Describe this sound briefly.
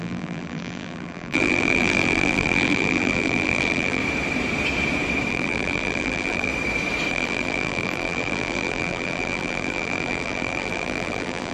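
Moscow Metro train pulling out of the station and running off down the tunnel.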